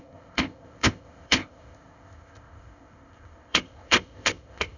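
Three-pound sledgehammer striking a rusted, seized brake caliper on a 1997 Jeep Grand Cherokee, metal on metal: four blows about half a second apart, a pause of about two seconds, then five quicker blows. The caliper has frozen itself to the brake pad from the vehicle sitting, and the blows are meant to shock it loose.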